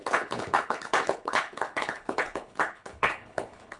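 A small audience applauding, the separate hand claps distinct and uneven, dying away shortly before the end.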